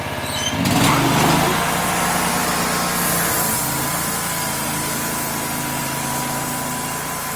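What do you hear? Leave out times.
Homemade band sawmill running steadily, its gas engine held at high throttle while the band blade cuts through a walnut log, with a steady whine above the engine.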